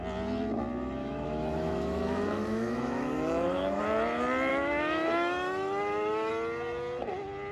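Sport motorcycle engine revving hard as the bike accelerates away through the gears. The pitch climbs and drops back at each of several upshifts.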